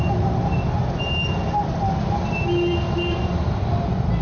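Classic Fiat 500s' air-cooled two-cylinder engines running as the cars drive past one after another, a steady low rumble.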